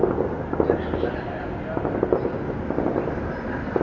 Intense shooting heard from the terrace of the Philosophy cafeteria. Bursts of gunfire from the nearby military station "El Goloso" are heard in the background while students talk outside the cafeteria and an occasional car passes by the inner streets of campus.
Sony recorder ICD-PX333
Madrid, Spain, 11 December 2018